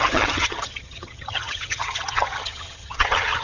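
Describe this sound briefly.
Hands splashing and sloshing in shallow muddy water while groping through flooded grass for catfish. The splashing comes in uneven bursts.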